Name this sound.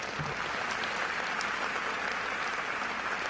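audience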